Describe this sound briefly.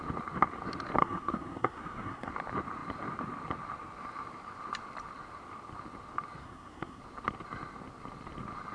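Mountain bike rattling and clattering as it rolls fast down a rough, rocky dirt trail.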